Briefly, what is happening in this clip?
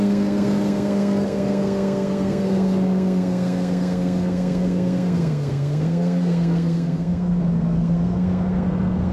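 Jet-drive outboard on an aluminum jon boat running underway at a steady speed. Its engine note holds one pitch over a rush of water and wind.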